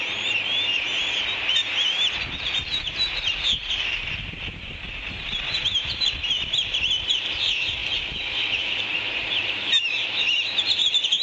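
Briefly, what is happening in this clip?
Many birds chirping and calling continuously in a dense, overlapping chorus, with a low rumble at times.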